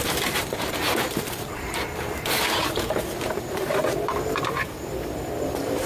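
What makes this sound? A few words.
cardboard box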